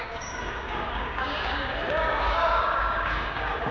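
Indoor football striking and bouncing on a sports-hall floor, with players and onlookers shouting indistinctly, all echoing in the large hall.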